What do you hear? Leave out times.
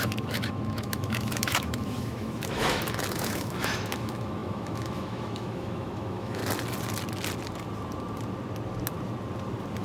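Supermarket background sound: a steady low hum with a faint steady high tone, and scattered clicks and knocks throughout.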